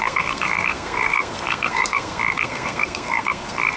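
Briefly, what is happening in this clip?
Frogs croaking.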